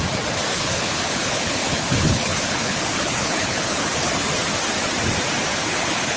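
Large monsoon-swollen waterfall rushing steadily, an even wash of falling and churning water.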